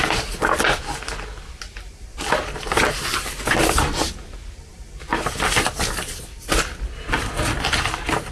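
Paper rustling and crackling as a printed manual and leaflets are flipped through and handled, in irregular bursts with short lulls.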